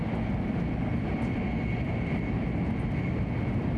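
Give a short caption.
Hokuriku Shinkansen train running at high speed, heard inside the passenger car: a steady roar of wheels on rail and rushing air, with a thin, steady high whine over it.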